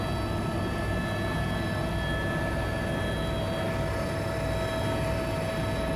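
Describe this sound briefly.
Helicopter in flight heard from inside the cabin: a loud, steady low beat from the rotor, with several high, steady whine tones from the turbine engine over it.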